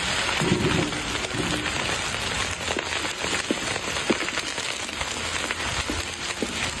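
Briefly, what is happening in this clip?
Popcorn popping and crackling in a wide pan over a wood fire: many scattered sharp pops over a steady sizzling hiss.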